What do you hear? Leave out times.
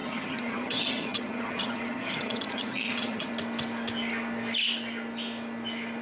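Budgerigars chirping.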